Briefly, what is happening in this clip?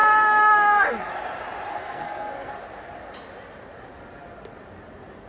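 Arena crowd cheering and shouting.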